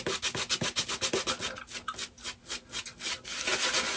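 Shaving brush scrubbing lather into stubble on the face, in rapid short back-and-forth strokes, several a second, that run together into steadier scrubbing near the end. Faint.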